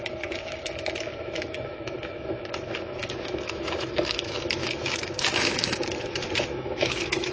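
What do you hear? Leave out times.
Electric coffee machine brewing, with irregular bursts of hissing and rapid rattling sputter over a steady low hum.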